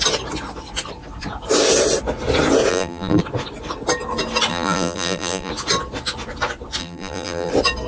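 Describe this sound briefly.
Two people eating noodle soup: noodles and broth slurped in short noisy bursts, with spoons and forks clicking and clinking against glass bowls.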